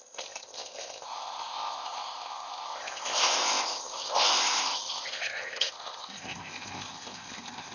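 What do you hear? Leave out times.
Water streaming from a faucet hose into the tub of a portable washing machine as it fills.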